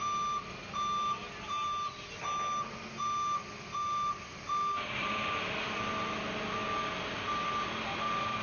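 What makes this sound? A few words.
backup alarm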